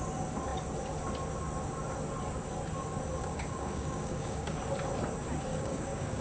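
Steady, shrill, high-pitched insect-like drone, as of crickets, over a low, even background rumble.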